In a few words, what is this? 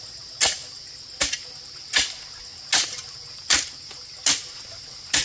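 chopping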